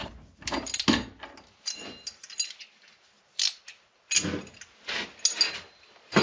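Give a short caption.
A power driver turning a 9/16 socket to unbolt the sink's legs and bracket: long runs of rapid rattling hammering that stop and start, with short trigger blips between them.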